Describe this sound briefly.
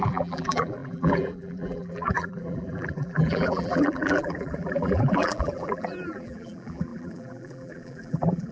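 Water sounds.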